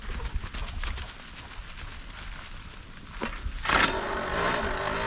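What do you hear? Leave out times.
Bicycle rolling along a leaf-strewn farm trail: a steady rustle and rumble with scattered small crackles and clicks.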